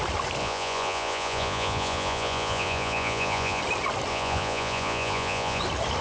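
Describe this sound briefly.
A shallow, rocky forest stream running steadily over stones.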